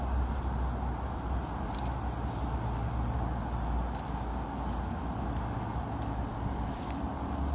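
Steady outdoor background noise: a low rumble with a hiss above it and a faint, steady high tone, plus a few faint clicks.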